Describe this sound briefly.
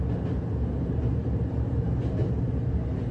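Running sound inside a Shintetsu 5000 series electric train car.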